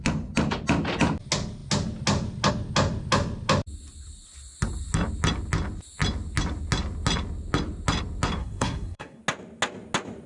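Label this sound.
hammer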